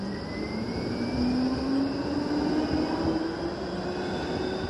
Sound effects > Vehicles
Tram's sound 8
field-recording, city